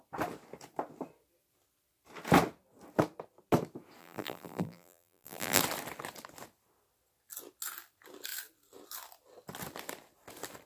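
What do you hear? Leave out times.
Takis rolled tortilla chips being bitten and crunched close to the microphone: irregular crisp crunches.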